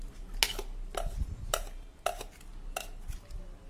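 Steel spoon knocking and scraping inside a steel tumbler as thick sprouted-wheat paste is scraped out into milk, with about five sharp metallic clinks roughly half a second apart.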